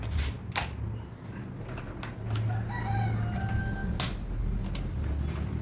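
A few sharp metal clicks from a cylindrical door lock being screwed together with a ratcheting screwdriver and fitted by hand. A rooster crows once in the background, a call of about a second and a half near the middle.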